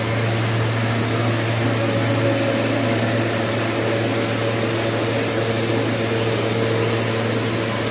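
Steady low hum of room ventilation, with faint snips of scissors cutting wet hair now and then.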